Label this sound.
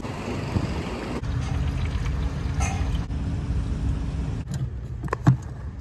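drain cleaning machine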